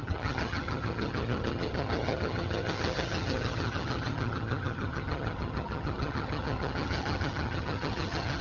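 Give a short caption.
Engine of a home-built sanedo tractor running steadily with a fast, even beat while it drives its spray rig.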